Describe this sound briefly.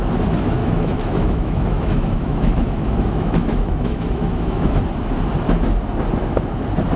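Narrow-gauge railway coach running along the track, heard from inside an open-sided carriage: a steady rumble of wheels on rails with scattered sharp clicks and clatter.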